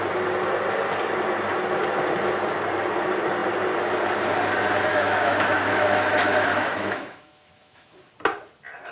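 Electric stand mixer running at low speed, its beater working softened butter and icing sugar together: a steady motor hum that cuts off about six and a half seconds in. Two short clicks follow.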